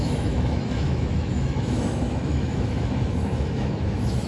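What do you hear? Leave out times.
Sealdah–Bikaner Duronto Express passenger coaches running through the station without stopping.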